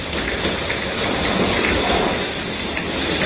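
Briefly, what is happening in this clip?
Water sprayed from a hose nozzle onto the opened indoor unit of a wall-mounted air conditioner during cleaning, a steady hissing spray splashing off the unit into a plastic drain cover.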